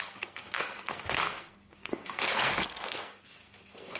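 Crinkly plastic packaging of a bag of chocolates rustling and crackling as it is handled and put down, in four or five short bursts with brief pauses between.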